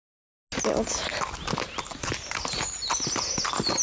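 A horse's hooves walking, an irregular run of clip-clop steps on the track, starting after a moment of dead silence. High chirping tones come in near the end.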